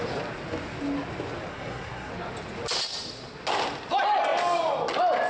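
Steel longsword blades clash about halfway through with a short, high metallic ring, followed by a sharp knock and then loud shouts. Before that there is only a low murmur of voices in a large hall.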